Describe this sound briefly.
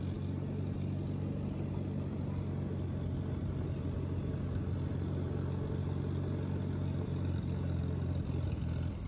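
Allis-Chalmers WD-45 tractor's carbureted engine running under light load.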